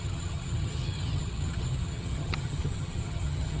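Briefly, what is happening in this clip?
Outdoor background sound.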